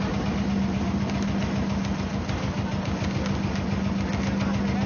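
A fishing boat's engine running steadily, a constant low hum that does not change in pitch or loudness.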